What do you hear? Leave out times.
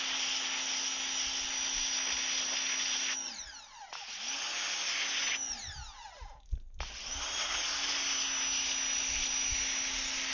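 Ryobi 1600 psi electric pressure washer running, its motor giving a steady whine under the hiss of the water jet spraying onto fabric on concrete.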